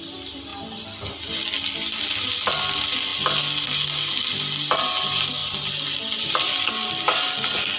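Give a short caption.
Chopped onion and green chilli sizzling in hot oil in a metal wok, stirred with a wooden spatula that knocks and scrapes against the pan several times.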